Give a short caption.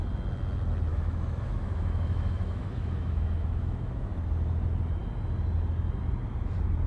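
FlyWing FW450 V2 electric RC helicopter flying 3D manoeuvres.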